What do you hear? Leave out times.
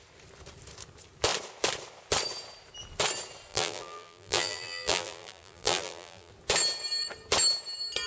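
Handgun fired in fast strings of shots.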